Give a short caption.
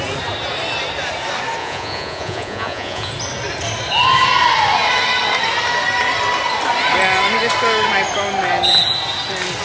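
Busy gymnasium ambience: echoing chatter from players and spectators, with balls thudding on the hardwood floor now and then and short high sneaker squeaks on the court.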